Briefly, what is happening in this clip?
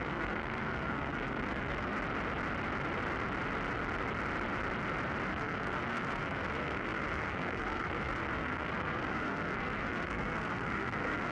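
Steady drone of a Mosquito NRG powered hang-glider harness's engine and pusher propeller running in flight, mixed with wind rushing over the microphone.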